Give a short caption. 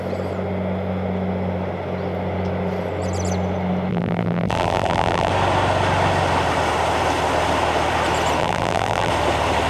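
Small fishing boat's engine running with a steady low drone, over the rushing wash of its wake, growing louder as the boat comes close.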